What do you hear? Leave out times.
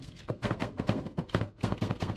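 Rapid hammering.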